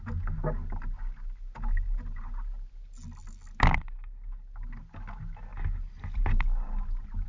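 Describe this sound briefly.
Water sloshing and slapping against a small outrigger boat's hull, with irregular sharp knocks and creaks from the boat and its bamboo outrigger.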